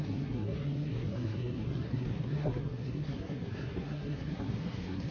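Steady low drone of a car ferry under way, its engines and hull running at a constant pitch, with wind noise on the open deck.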